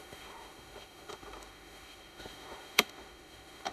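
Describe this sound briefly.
Sharp knocks over a faint background.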